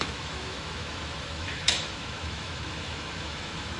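Steady low mechanical hum of shop background noise, with a faint click near the start and a sharp tap about two seconds in as the bent sheet-metal template is handled over the car's frame.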